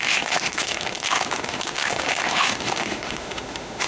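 Foil wrapper of a Topps Chrome trading-card pack being torn open and crinkled by hand: a dense run of crackling for about three seconds, then a few sharp crinkles near the end.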